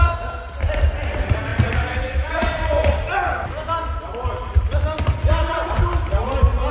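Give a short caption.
Futsal match play in a sports hall: players shouting to each other over repeated thuds of the ball being kicked and bouncing on the hard court floor, with the hall's echo.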